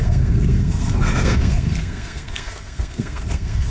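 Wind buffeting the microphone in a low, irregular rumble, strongest in the first two seconds and then easing, with a brief breathy hiss about a second in.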